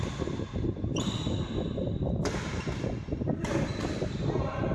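Badminton rally: rackets striking the shuttlecock four times, about a second and a quarter apart, each sharp hit ringing on briefly in the hall. A steady low noise runs underneath.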